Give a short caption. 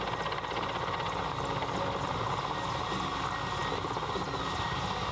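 Helicopter in flight making a steady, loud rotor noise, with a thin high whine running through it.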